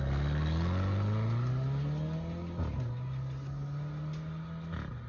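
Mercedes-Benz W205 C-Class AMG with an A Performance full catback valved exhaust accelerating hard away from a standstill: the exhaust note rises steadily, breaks for a gear change about two and a half seconds in, pulls again in the next gear, shifts once more near the end and fades as the car moves off.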